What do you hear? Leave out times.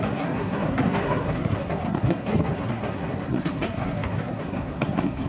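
CN freight train running across a steel truss railway bridge: a steady rumble with clattering wheels and occasional sharp clanks, slowly fading away.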